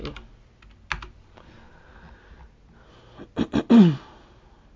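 Typing on a computer keyboard: a few scattered key clicks, then about three and a half seconds in a quick cluster of hard key strikes as the typed query is submitted. The strikes end in a short sound that falls in pitch.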